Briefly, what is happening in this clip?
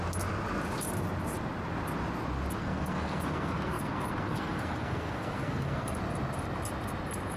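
Steady street and traffic noise with scattered light clicks.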